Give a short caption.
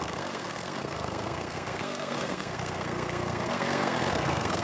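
Miniature model diesel-engine water pump running steadily, with water gushing from its outlet pipe.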